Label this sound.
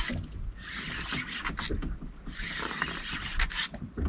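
fishing reel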